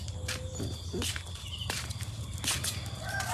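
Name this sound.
rooster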